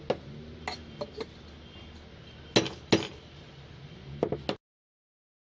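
Steel tumbler clinking against the metal piston lock at the centre of a vacuum brake booster diaphragm, used as a driver to seat the lock. Irregular sharp metallic clinks and taps, with a louder pair about two and a half seconds in. The sound cuts out completely for about a second near the end.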